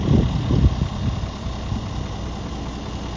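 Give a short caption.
Scania G450's 13-litre six-cylinder diesel idling steadily.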